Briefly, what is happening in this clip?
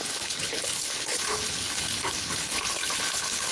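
Steady sizzling hiss with scattered knocks of a wooden spatula as beef pilaf is scraped from a hot iron pan into a clay pot. After a short quiet gap, a low steady rumble starts and a puppy gives four short whimpers that rise and fall in pitch.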